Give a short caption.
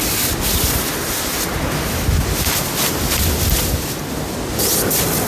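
Wind and surf with rustling and handling of tent fabric and camping gear, broken by several short swishes and bumps.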